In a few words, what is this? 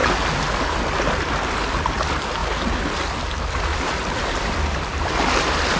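sea waves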